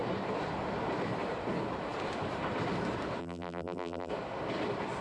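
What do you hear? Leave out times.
Running noise of a JR 719-series electric train heard from inside the car: a steady rumble of wheels on rails with irregular clicks over the rail joints.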